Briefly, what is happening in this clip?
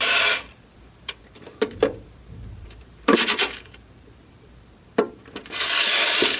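Glossy slime mixed with glitter and small beads being squished, stretched and folded by hand: a string of sharp sticky pops and clicks, with a few longer tearing, crackling stretches.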